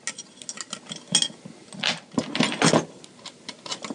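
Metal clicks and clinks of a dog-proof coon trap being reassembled by hand, its trigger parts and chain jingling against the workbench. They come irregularly, the loudest about two and three seconds in.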